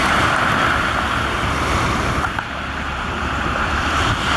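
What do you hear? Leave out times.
Sea waves washing onto a pebble shore.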